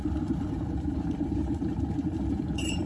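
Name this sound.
electric kettle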